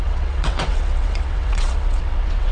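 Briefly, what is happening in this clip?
A kitchen knife cutting through the head and backbone of a young yellowtail (warasa) on a plastic cutting board.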